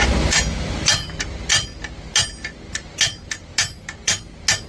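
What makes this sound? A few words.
hammer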